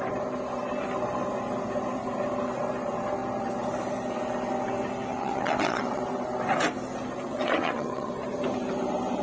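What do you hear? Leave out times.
Diesel engine of a JCB 3DX backhoe loader running steadily with a deep hum.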